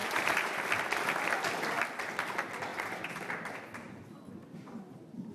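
Audience applauding, the clapping fading away about four seconds in and leaving faint scattered voices.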